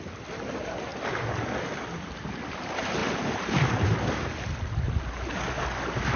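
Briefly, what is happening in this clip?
Wind buffeting the microphone in uneven gusts over a steady rush of water and waves.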